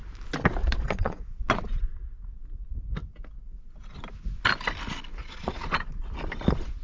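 Footsteps of a hiker walking, about one step a second, with a quieter stretch of lighter clicks and scuffs in the middle.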